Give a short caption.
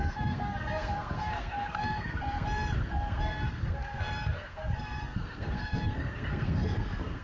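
A large flock of wild geese calling together: a dense, continuous chorus of many overlapping honks and yelps.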